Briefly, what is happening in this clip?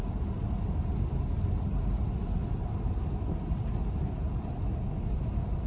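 Steady road noise of a car driving at highway speed, heard from inside the cabin, with a low rumble of tyres and engine throughout.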